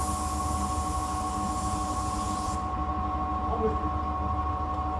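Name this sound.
spray gun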